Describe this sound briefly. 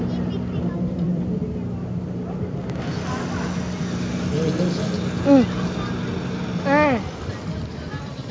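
A boat engine running with a steady low hum over harbour ambience and scattered voices.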